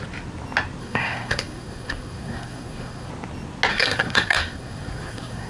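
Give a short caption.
AA batteries being pushed into the plastic battery compartment of a pistol-grip RC controller: clusters of light clicks and taps.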